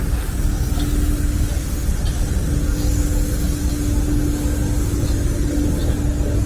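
Forestry tractor's diesel engine running steadily: a low rumble with a steady hum over it.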